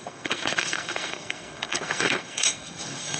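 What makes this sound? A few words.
tape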